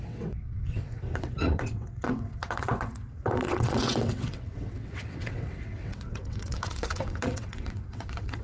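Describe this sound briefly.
A car tyre slowly rolling over and crushing assorted objects, among them a plastic toy car and a snack packet.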